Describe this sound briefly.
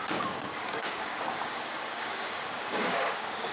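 Steam-hauled train of coaches pulling away.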